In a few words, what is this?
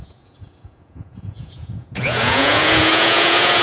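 router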